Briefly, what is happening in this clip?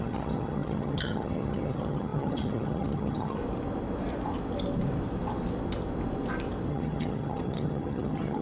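Wet squishing and small crackles of boiled shrimp shells being peeled by hand, with quiet chewing, over a low hiss. A few sharp clicks stand out.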